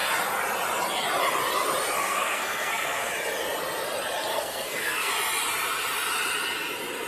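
Steady, loud hiss of pressurised gas rushing from a red hose line laid along a railway rail.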